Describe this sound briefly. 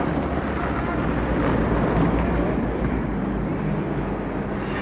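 Car driving past and pulling in, engine and tyre noise slowly fading.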